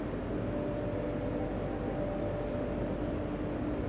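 Steady hum and whoosh of a stationary MRT train carriage standing at a station with its doors open, mostly its air conditioning and electrical equipment running, with a faint higher steady tone through the middle.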